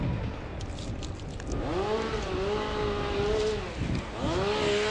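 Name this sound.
chainsaw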